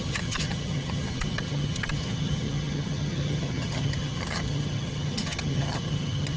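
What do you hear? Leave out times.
Chicago Transit Authority 5000-series railcar standing at the platform: a steady low rumble from the train, with scattered short clicks and crackles.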